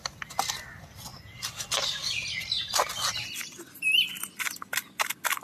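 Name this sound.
digging tool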